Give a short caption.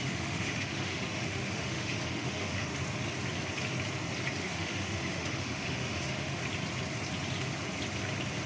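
A kitchen extractor hood's fan running steadily, with tofu cubes sizzling in hot oil in a wok.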